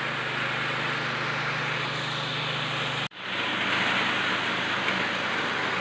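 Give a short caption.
KD 820 Pro mini rice milling machine running steadily while milling paddy.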